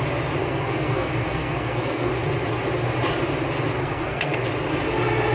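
Steady low hum with a hiss from background machinery, and one short sharp click about three-quarters of the way through.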